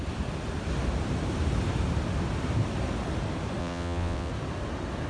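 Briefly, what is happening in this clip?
Ocean surf breaking and washing steadily, with wind rumbling on the microphone.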